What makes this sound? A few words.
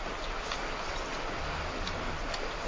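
ambience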